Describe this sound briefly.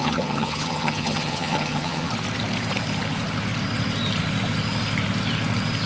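Water from a small cascade splashing and trickling over rocks into a stream pool, a steady rush.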